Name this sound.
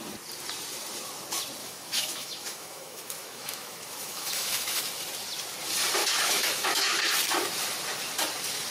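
clicks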